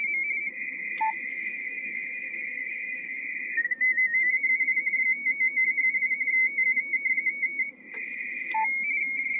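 Amateur-radio RTTY signal from a Yaesu transceiver's speaker: a steady warble near 2 kHz, keying back and forth between two closely spaced tones. The tone thickens twice, for about three seconds early on and for under a second near the end, and a few sharp clicks sound, the loudest just before the end.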